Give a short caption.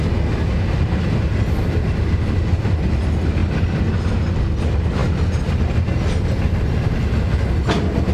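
Ballast hopper wagons rolling past at close range: a steady heavy rumble of steel wheels on the rails.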